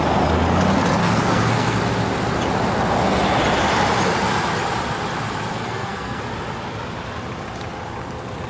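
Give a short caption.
A car drives past on the road.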